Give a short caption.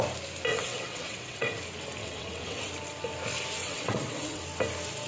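Mutton, bitter gourd and onions sizzling in ghee in a metal pot as a wooden spoon stirs them.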